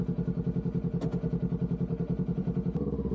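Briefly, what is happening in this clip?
Kawasaki Ninja 400 parallel-twin engine running at idle with an even, rapid pulse.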